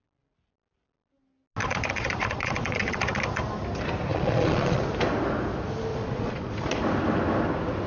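Spring mechanism of a day-and-night roller shade clicking rapidly as the shade is worked by hand, starting about one and a half seconds in and lasting about two seconds, then a softer rolling rustle of the shade with a couple of single clicks.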